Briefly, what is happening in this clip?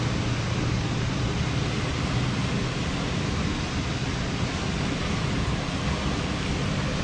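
Steady rush of fast-flowing river water.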